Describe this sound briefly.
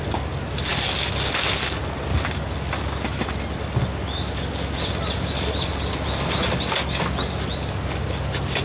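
Plastic food packaging rustling and crinkling in short bursts as bread and a packet of bacon are handled, with a few sharp knocks.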